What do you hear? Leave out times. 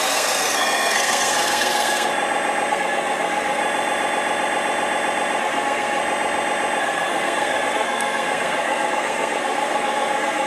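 A 1/14-scale radio-controlled construction machine running, giving a steady engine-like hum with many overtones.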